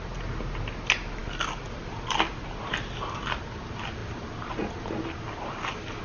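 Close-up crunching of a crispy battered fried prawn being bitten and chewed: a run of sharp, irregular crunches, the sharpest about a second in.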